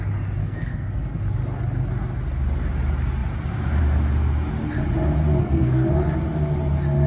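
Town street ambience: a steady low rumble of motor-vehicle traffic. In the second half a pitched hum joins in and rises in pitch near the end.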